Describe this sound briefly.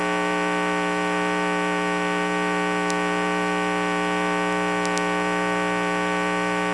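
Steady electrical mains hum, a buzz made of many evenly stacked tones that holds level throughout.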